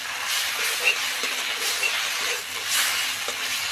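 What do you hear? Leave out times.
Thick masala paste sizzling as it fries in oil in a metal kadai, while a wooden spatula stirs it and scrapes the pan in repeated strokes. This is the masala being fried down until the oil separates from it.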